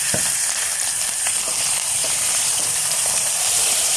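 Salmon fillets sizzling steadily in olive oil and butter in a grill pan, with a few faint taps of a wooden spatula as the fillets are turned over.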